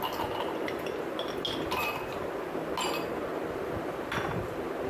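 Ice cubes dropped one at a time into a stemmed drinking glass, clinking sharply against the glass about five times, the loudest about one and a half seconds in.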